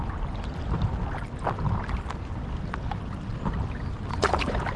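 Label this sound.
paddle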